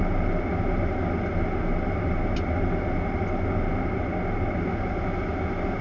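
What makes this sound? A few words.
aircraft cockpit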